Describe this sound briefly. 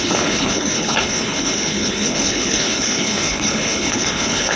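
Crickets chirping steadily in a high, even drone, with a few short sharp clicks.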